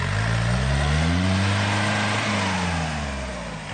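Modified Willys-style jeep's diesel engine revving hard under load as it climbs loose dirt: the revs climb and hold, then ease off, and near the end jump back up loud.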